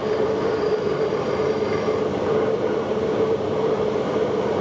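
Steady machine rush with a constant hum in it, typical of a forge's electric air blower running.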